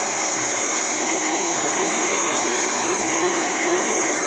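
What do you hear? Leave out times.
Robot vacuum cleaner running steadily, a constant motor hum with a high hiss, with a few faint knocks along the way.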